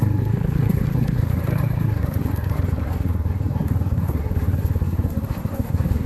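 Motorcycle engine running at low road speed, heard close from the bike itself: a steady, fast pulsing beat with faint ticks and rattles over it. The beat drops slightly in pitch about a second in.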